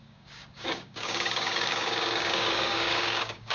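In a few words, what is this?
impact driver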